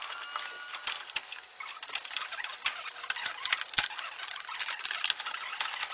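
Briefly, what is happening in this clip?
Plastic vapour-barrier sheet being peeled off the inner door of a 2009 Honda Odyssey, pulling free of its sticky seal: continuous crinkling and crackling with many sharp ticks.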